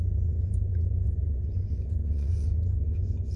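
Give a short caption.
Steady low hum of a parked car running, heard inside the cabin, with faint chewing sounds over it.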